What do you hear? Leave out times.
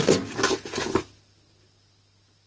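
Cardboard box and paper packing being opened by hand: irregular rustling, scraping and tearing of cardboard and paper with a few sharp taps.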